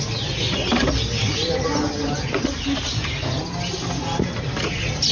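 Bird market background: a steady low hum with faint distant voices and scattered bird chirps, including a short high falling chirp near the end. A sharp click about four seconds in.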